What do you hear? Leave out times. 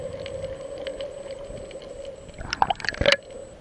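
Underwater sound picked up by a camera submerged over a coral reef.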